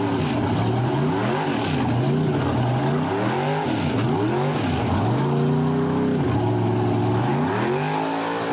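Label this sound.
truck engine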